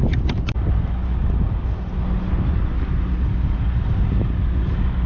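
A vehicle's engine running steadily with a low hum and road or wind noise over it, with a few short clicks in the first second.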